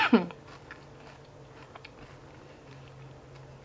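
A short throat sound at the very start, then faint, scattered soft clicks of a mouth chewing a piece of chocolate with the lips closed.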